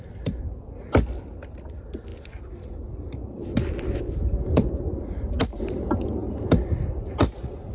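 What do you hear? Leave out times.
Kobalt 14-inch camp axe with a hickory handle chopping into a dead, partly rotten log.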